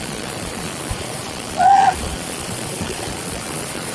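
Muddy floodwater of a swollen stream rushing steadily. About two seconds in, one short rising-then-falling call stands out, louder than the water.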